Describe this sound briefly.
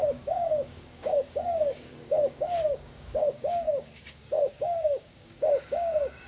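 Spotted dove (tekukur) cooing steadily.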